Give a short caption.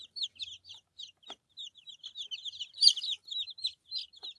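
A group of day-old Australorp chicks peeping without a break.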